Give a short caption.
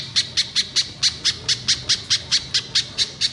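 Little spiderhunter (pijantung pisang) singing in long runs of rapid, sharp repeated notes.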